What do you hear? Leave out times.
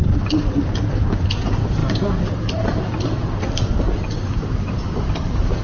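Footsteps on wet pavement, a steady run of short steps, over a low city rumble with indistinct chatter from passers-by.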